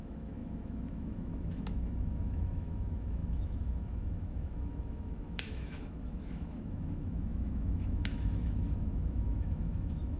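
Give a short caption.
Steady low machinery rumble with a faint steady hum, broken by a few short, sharp clicks or knocks, four in all.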